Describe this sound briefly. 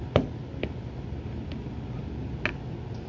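Metal spoon stirring a dry flour mix in a bowl, with irregular light clicks of the spoon against the bowl, about seven in all.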